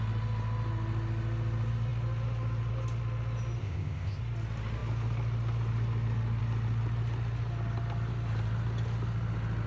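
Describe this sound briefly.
Small crawler bulldozer's diesel engine running steadily as it pushes soil with its blade, a deep even hum.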